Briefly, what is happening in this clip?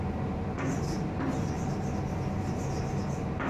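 Chalk writing on a chalkboard: a handful of short, separate strokes over a steady low background hum.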